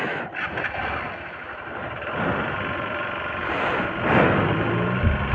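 Hero XPulse 200 4V's single-cylinder engine idling steadily with the bike stopped.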